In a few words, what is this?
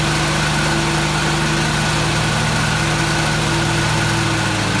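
lawn mower engine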